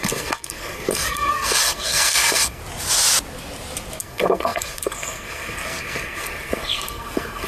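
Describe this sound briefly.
Thin roti being handled on a hot tawa: a few short bursts of soft rustling and scraping as the bread is pressed and lifted, with a couple of sharp light clicks.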